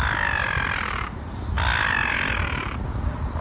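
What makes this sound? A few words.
raven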